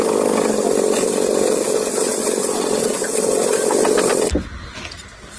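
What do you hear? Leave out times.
Hand sanding of a wooden hammer handle with sandpaper.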